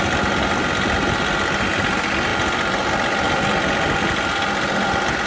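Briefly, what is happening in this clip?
John Deere 3038E compact tractor's three-cylinder diesel engine running steadily while the tractor drives, heard from the driver's seat.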